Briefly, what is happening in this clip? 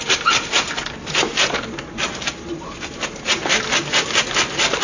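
A lemon being zested on a flat metal hand grater: runs of quick scraping strokes in several bursts, with short pauses between them.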